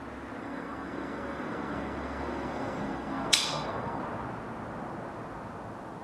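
A single sharp knock about three seconds in, over a rushing noise that swells and then fades.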